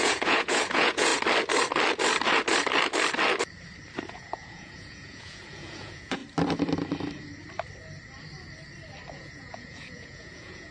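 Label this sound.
food chopper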